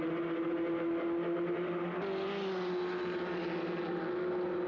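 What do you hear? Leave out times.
Formula Ford 1600 single-seater racing cars, each with a Ford Kent 1.6-litre four-cylinder engine, running at racing speed as the field goes by. A continuous engine drone, fairly steady in pitch.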